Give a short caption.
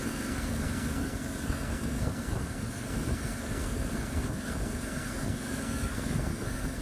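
Yamaha V6 150 two-stroke outboard motor running steadily with the boat under way, mixed with the rush of water from the wake.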